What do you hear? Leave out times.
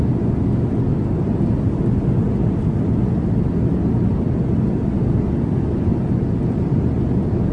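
Steady low rumble of airport ramp noise from running aircraft machinery, even and unbroken throughout.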